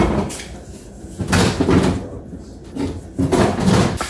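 Seasoning containers handled over a stainless steel salad bowl: a sharp knock at the start and another near the end, with short rustling, scraping bursts in between.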